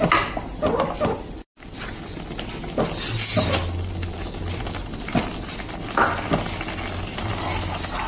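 Wooden spoon stirring thick simmering rice payasam in a nonstick pan, with a few light knocks of the spoon against the pan and a short rush of sugar poured in about three seconds in. A faint steady high-pitched whine sounds throughout.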